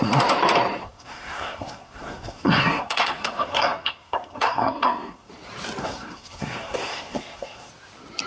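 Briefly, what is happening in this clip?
Socket ratchet wrench clicking in short runs while bolts are worked under a vehicle, mixed with irregular clanks, scrapes and rustles of tools and metal parts being handled.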